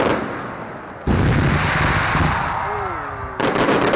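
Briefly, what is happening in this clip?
Fireworks display: rapid crackling bursts of shells going off overhead.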